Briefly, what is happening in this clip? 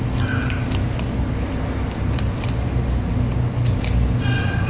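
Two rabbits crunching raw baby carrot: quick, crisp crunching clicks, faint and irregular.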